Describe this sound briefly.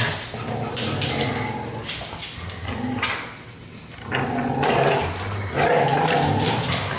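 Dogs growling and snarling in play as they wrestle and tug over a Kong toy.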